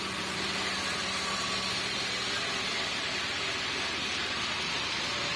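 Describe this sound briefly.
Yutong Master coach's diesel engine running at low revs with a steady low drone as the bus creeps forward.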